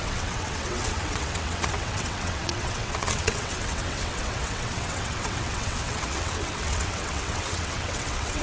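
A cat licking the fur of a toy cat: scattered soft ticks over a steady hiss.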